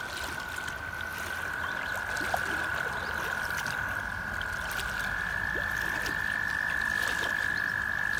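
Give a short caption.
A continuous animal trilling chorus at a steady high pitch, with several voices at slightly different pitches overlapping and taking over from one another, over a low rumble.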